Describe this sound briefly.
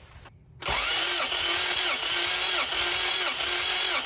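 A Honda H22 four-cylinder engine being cranked over by its starter motor for a compression test, without starting.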